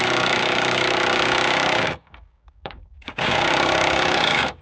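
Cordless power driver sinking screws into a wooden board, run twice: a steady run of about two seconds, a pause with a few short trigger blips, then a second shorter run that cuts off near the end.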